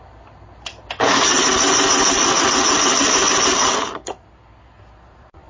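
Breville 870's built-in conical burr grinder: two clicks, then the grinder motor runs with a high whine for about three seconds and stops, followed by a click, then another near the end. The grinder's drive gear is broken.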